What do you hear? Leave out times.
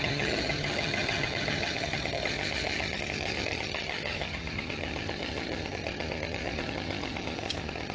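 Husqvarna 572XP two-stroke chainsaw cutting through dead fir, its engine held at a steady pitch under load.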